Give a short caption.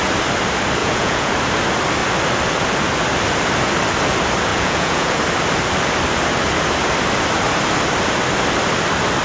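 Huka Falls on the Waikato River: a large volume of water pouring over the falls and churning in the turbulent basin below, a loud, steady, unbroken rush.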